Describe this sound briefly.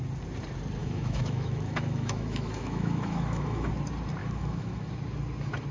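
Thin wooden crate slats being broken apart by hand, giving a few sharp cracks.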